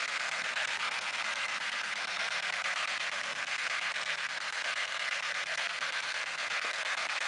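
Handheld spirit box (frequency-sweep radio) scanning through stations: a steady hiss of radio static finely chopped by the rapid sweep, with no voice breaking through.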